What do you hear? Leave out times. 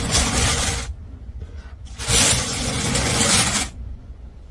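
The plastic rotating top of a Totally Tactile Communicator being turned by hand, grating against its base.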